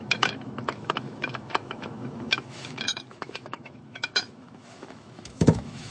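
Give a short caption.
Scattered metal clicks and clinks from an Afghan kazan's cast-aluminium lid clamp being unscrewed and worked loose, the clamp and handle knocking against the pot.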